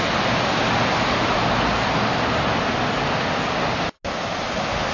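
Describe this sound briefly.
Flash-flooded creek running out of its banks, its fast, turbulent water making a steady rushing roar.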